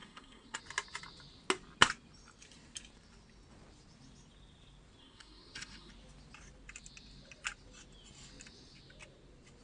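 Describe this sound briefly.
Scattered sharp clicks and knocks of an old black-painted tin lamp being handled: its metal case, wire handle and hinged back cover tapping and snapping as it is turned over and opened.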